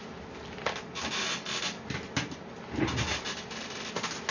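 Handling noise as an AC adapter cable and plug are fitted to a shiatsu massager: rustling and scraping with several sharp clicks, and a dull knock about three seconds in.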